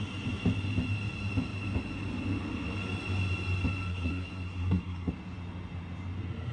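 Thameslink electric multiple-unit train moving past along the platform close by: a steady low rumble and a steady high whine, with the wheels clicking sharply a few times a second at uneven spacing.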